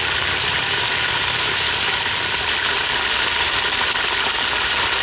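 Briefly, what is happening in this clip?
Water at a rolling boil in a large stainless-steel stockpot.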